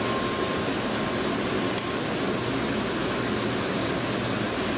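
Steady rushing noise of the station's snow-melting sprinklers spraying water over the Shinkansen tracks.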